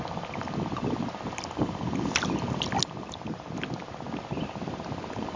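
Lake water sloshing and lapping around a person wading chest-deep, with a few sharp ticks of small splashes or drips.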